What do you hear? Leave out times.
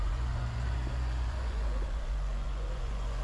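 Pickup truck's engine running at low revs as it crawls over rock ledges, the pitch rising and dipping a little with small throttle changes.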